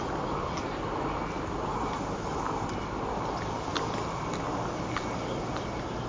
Poelestein, Abcoude, Netherlands - Lakeside Abcoude
Originally recorded with SPS200 A-Format microphone. Afterwards decoded to binaural format for listening purposes. Soft lapping of little waves against the shore. Distant highway.
12 July 2018